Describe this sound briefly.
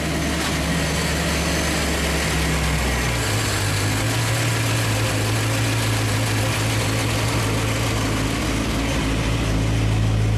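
Hemi V8 engine of a 1956 Dodge Custom Royal Lancer idling steadily.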